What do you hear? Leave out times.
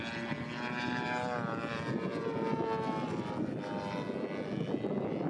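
Engine and propeller of a large radio-controlled 3D aerobatic airplane in flight.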